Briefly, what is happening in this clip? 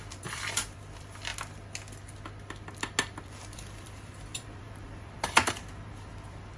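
Gritty potting mix of compost, pumice and perlite being pressed and poked around a plant in a plastic pot: scattered crunches, rustles and small clicks.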